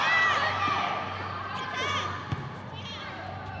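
Volleyball rally in a gymnasium: players' voices calling out in the first second or so, then a few short squeaks and a sharp hit on the ball about two and a half seconds in.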